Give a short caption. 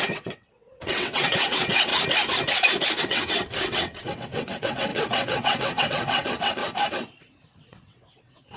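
Hacksaw cutting through a metal tube with quick back-and-forth strokes.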